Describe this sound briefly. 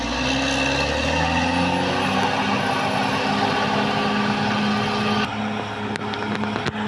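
Caterpillar D6R XL bulldozer's diesel engine running hard.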